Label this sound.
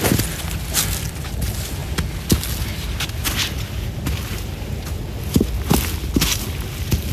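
footsteps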